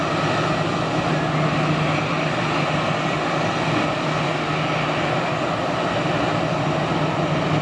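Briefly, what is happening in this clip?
Fokker 100 jet's twin rear-mounted turbofan engines running at takeoff power as the takeoff roll begins: loud and steady, with a strong low hum and fainter steady whines higher up.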